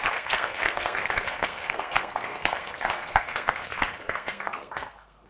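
Audience applauding, a dense patter of many hands clapping that thins out and dies away near the end.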